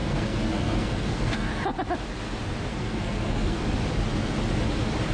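Steady rush of a small waterfall pouring into a rock pool, with a short louder sound about one and a half seconds in.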